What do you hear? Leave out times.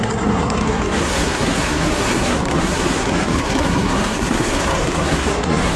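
Wind rushing over the microphone of a moving motor scooter, over the steady hum of its engine and road noise.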